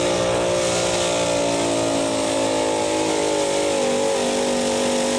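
A hot stock 4x4 pickup truck's engine running at full throttle under heavy load while pulling a weight-transfer sled. Its pitch holds steady, then sags slightly about four seconds in.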